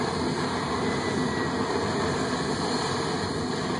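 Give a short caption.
Jet engines running steadily at full power with flames blasting from them: a loud, continuous roar with a faint rising whine now and then.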